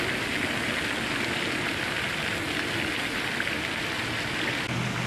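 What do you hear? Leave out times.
Steady hiss of water splashing from a pond's spray fountain.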